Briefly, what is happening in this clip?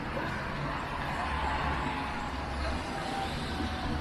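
Steady city road traffic.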